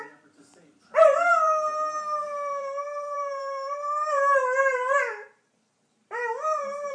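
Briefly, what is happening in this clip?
Afghan hound howling at a television commercial.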